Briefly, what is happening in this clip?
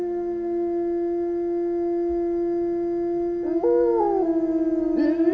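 A small pack of Eurasian wolves (Canis lupus lupus) howling in chorus: several long howls held at different pitches, overlapping.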